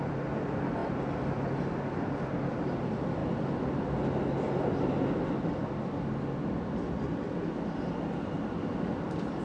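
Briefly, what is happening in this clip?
Inside an R160 subway car running at speed.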